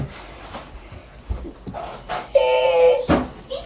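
A toddler gives one short, steady, high-pitched whine, under a second long, about two and a half seconds in, as his runny nose is being wiped with a tissue. Before it there are only faint rustles and taps.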